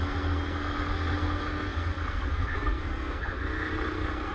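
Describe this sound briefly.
Go-kart engine running, recorded from onboard the kart, its pitch rising and falling repeatedly as the kart accelerates and slows through the bends, over a heavy low rumble.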